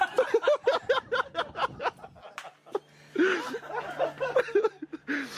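Men laughing: a quick run of ha-ha-ha pulses, several a second, then more laughter and exclaiming later on. A steady low hum comes in about halfway through.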